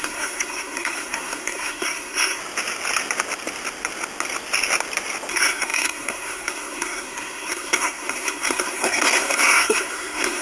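Unicycle on concrete steps: a run of short knocks as the tyre and pedals meet the stairs. About nine seconds in comes a cluster of louder knocks and clatter as the rider falls and the unicycle hits the steps.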